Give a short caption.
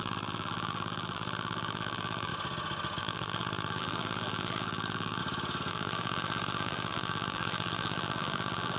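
Powered paddle mixer running steadily, its blade churning a foamy foliar spray solution in a plastic drum.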